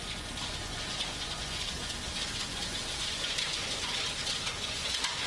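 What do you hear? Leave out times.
Kubota B2650 compact diesel tractor running steadily, driving a brush hog rotary cutter.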